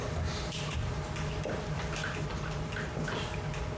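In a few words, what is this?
footsteps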